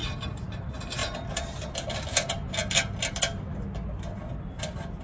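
Irregular small clicks and ticks of metal parts being handled as screws are started finger-tight to fix a stainless steel column bracket to the bench scale frame, over a low steady background rumble.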